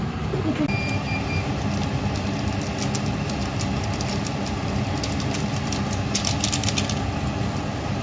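Liquid boiling hard in a pan on a gas stove burner: a steady low rumble, with a cluster of crackles about six and a half seconds in and a brief faint high beep about a second in.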